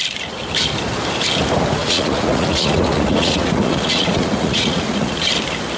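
A low, thunder-like rumble that swells towards the middle, under a steady high tick repeating about three times every two seconds.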